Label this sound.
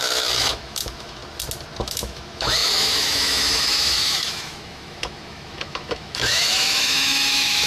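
electric screwdriver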